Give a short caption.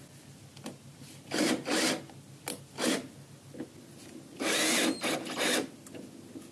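Cordless drill with a socket turning the track tensioner bolt on a Buran snowmobile's suspension to tension the track.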